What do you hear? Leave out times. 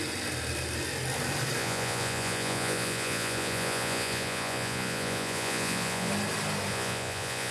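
Model BB 305 CFD locomotive running steadily around the model railway layout, a continuous even mechanical whir at a constant level.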